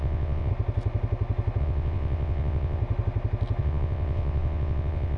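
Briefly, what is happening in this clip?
ATV engine idling steadily, with a rapid even pulse.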